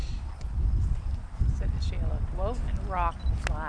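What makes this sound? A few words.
horse hooves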